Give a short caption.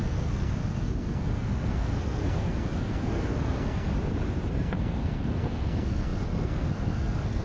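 Strong wind buffeting the microphone over surf breaking and washing up the beach: a loud, steady rumble and rush.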